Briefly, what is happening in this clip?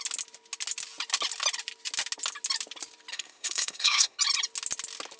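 Ping pong ball clicking off paddles and table in a rapid, irregular patter, with a few squeaky chirps mixed in and a faint steady tone behind.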